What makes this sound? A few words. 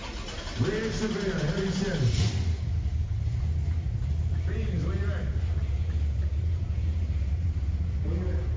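car engine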